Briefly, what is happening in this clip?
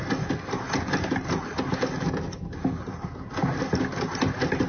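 Plastic levers and linkage of an opened gas meter's mechanism clicking and rattling as they are worked by hand, in quick irregular clicks.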